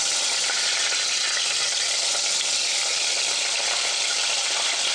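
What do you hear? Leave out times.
Flour-coated okra slices frying in hot oil in a saucepan: a steady, even sizzle.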